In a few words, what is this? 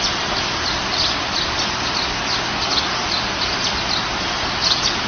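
ambient noise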